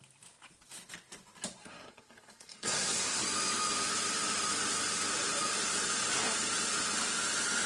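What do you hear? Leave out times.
Plastic clicks and knocks as the lid of an Arçelik Roboset food processor is fitted and locked.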